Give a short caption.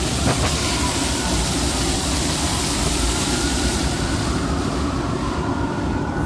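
A wailing emergency-vehicle siren.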